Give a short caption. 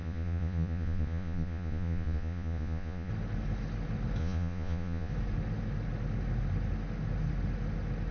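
Tractor engine running steadily at a constant low speed, heard from inside the cab.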